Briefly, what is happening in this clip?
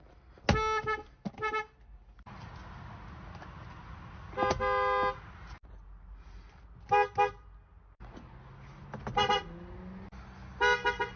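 Horns of a string of different cars, including a Hyundai and an older Ford, honked one after another. Each has its own pitch: mostly short taps and double beeps.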